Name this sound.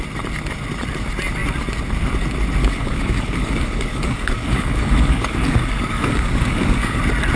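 wind noise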